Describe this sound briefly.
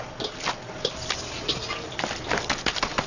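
Gloved hands squeezing and mixing raw chicken pieces in spice powder, a long run of quick wet squelches and clicks.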